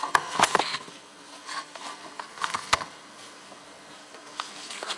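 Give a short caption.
Cardboard packaging and the plastic anti-static bag of a graphics card being handled: irregular crinkling, rustling and scraping with sharp clicks, over a faint steady hum.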